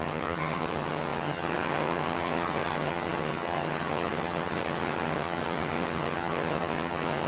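Steady rushing of wind on the microphone outdoors, with faint voices in the background. It cuts off abruptly at the end.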